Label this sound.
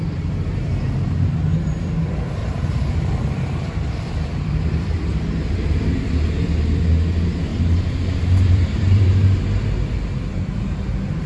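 traffic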